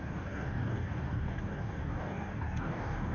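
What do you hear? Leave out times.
Motor vehicle engine running on the road with road noise.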